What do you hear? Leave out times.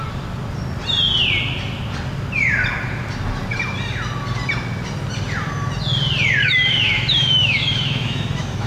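Many high chirping animal calls, each a short downward-sliding note, coming one after another and often overlapping, over a steady low rumble.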